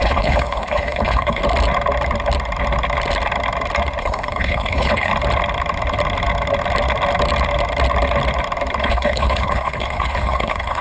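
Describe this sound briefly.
Downhill mountain bike rolling fast down a dirt trail: a steady noisy rush of tyres on dirt, bike rattle and wind on the microphone.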